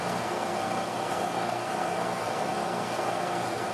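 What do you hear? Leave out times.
Bridgeport-style knee mill running, its spindle turning an end mill: a steady machine whine with a clear held tone, while the table is raised to touch the cutter off on the top of a rifle bolt.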